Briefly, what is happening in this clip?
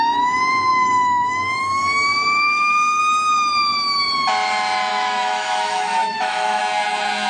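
Fire ladder truck responding with its siren wailing: a slow rising and falling tone that sweeps down gradually.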